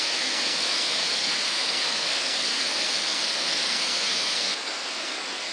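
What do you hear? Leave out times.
Steady rushing of white water pouring over a weir and through river rapids.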